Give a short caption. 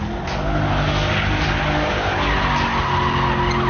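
Chevrolet Vega's engine held at high revs during a burnout, with the rear tires screeching as they spin and slide on asphalt.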